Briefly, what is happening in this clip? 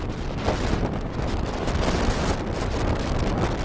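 Steady, loud wind buffeting the microphone of a rider on a moving motorbike taxi, with the motorbike's engine and surrounding traffic running underneath.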